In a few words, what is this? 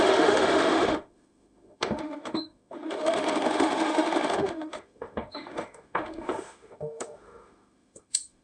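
sewing machine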